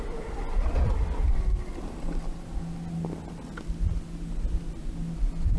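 Axial SCX10.2 RC rock crawler's electric motor and geared drivetrain whining steadily as it crawls slowly up a rock ledge. Louder low knocking and rumble come in near the end as it climbs.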